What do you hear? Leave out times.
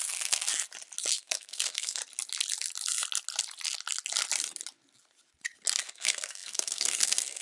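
Trading card packaging, a card box and a foil pack wrapper, being torn open and crinkled by hand. The ripping and rustling come in bouts.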